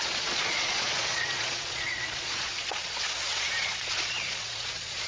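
Tropical rainforest ambience: a steady hiss of insects with faint bird chirps, broken by two sharp clicks, one just after the start and one about two and a half seconds in.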